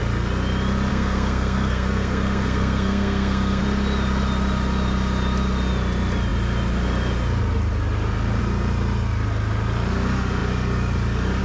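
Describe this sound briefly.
ATV engine running steadily under way, with a high whine that slowly rises and falls several times as the speed changes.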